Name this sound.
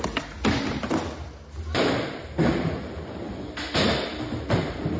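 skateboard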